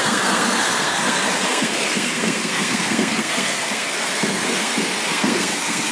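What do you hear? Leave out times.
Steady rain falling on an umbrella held overhead.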